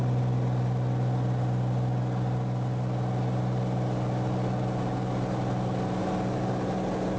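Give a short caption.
Cirrus SR22 Turbo's turbocharged six-cylinder engine and propeller heard from inside the cabin, a loud, steady drone at climb power just after takeoff.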